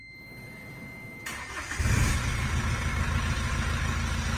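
Mahindra Scorpio cold start: a steady high beep for about a second and a half, a brief crank, then the engine catches about two seconds in and settles into a steady idle.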